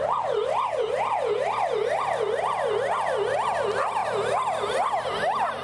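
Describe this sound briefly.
Ambulance siren: one falling wail.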